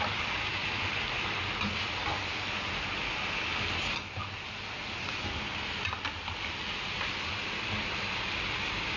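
Chicken pieces sizzling steadily in oil in a kadhai while being stirred, with the utensil clicking and scraping against the pan now and then and several quick clicks near the end.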